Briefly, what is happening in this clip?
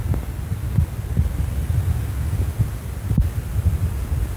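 Low, steady rumble with irregular thumps as a handheld phone is carried and handled while walking toward a waterfall.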